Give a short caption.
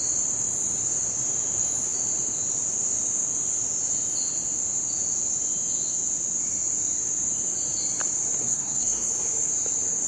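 Steady high-pitched drone of night insects.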